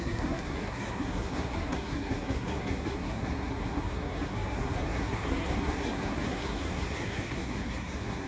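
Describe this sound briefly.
Freight train of autorack cars rolling past close by: steady rolling noise of steel wheels on the rails, with no break.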